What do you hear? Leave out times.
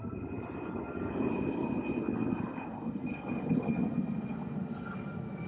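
Low flyover by a large four-engine U.S. Air Force jet transport: a steady, loud jet rumble with a high engine whine riding on top.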